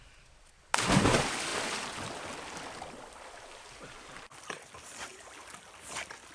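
A person jumping into a deep swimming hole: one big splash about a second in, then water churning and settling over a couple of seconds. Smaller splashes and lapping water follow near the end as a swimmer and a dog paddle.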